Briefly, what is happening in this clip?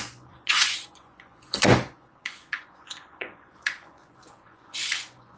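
Fluffy slime made with shaving cream being poked and kneaded by hand in a plastic bowl.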